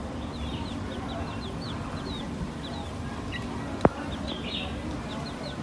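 Chicks peeping: a steady run of short, high peeps, each falling in pitch, several a second. A single sharp click about four seconds in is the loudest sound.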